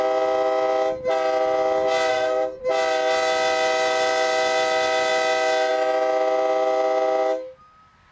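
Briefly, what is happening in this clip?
Nathan AirChime K3LA three-chime locomotive air horn blowing its chord loudly.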